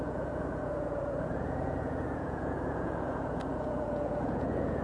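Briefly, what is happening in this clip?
Cruiser motorcycle engine running at low road speed, a steady low rumble.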